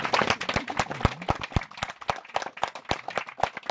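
Small audience applauding, with one person clapping loudly close to the microphone at about four claps a second over the general patter.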